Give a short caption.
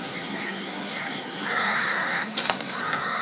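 Birds calling in a tree.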